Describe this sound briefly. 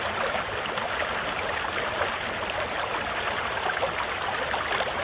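River water rushing over shallow, rocky rapids: a steady, even rush that holds without change.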